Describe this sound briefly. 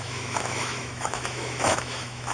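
Footsteps on a dry leaf-littered dirt trail: a string of short, uneven crunches and clicks, with a steady low hum underneath.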